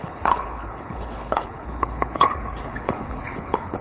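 Pickleball paddles hitting the hard plastic ball in a rally: sharp, hollow pops about once a second, some loud and near, some fainter.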